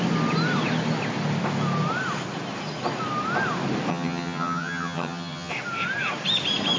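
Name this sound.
bird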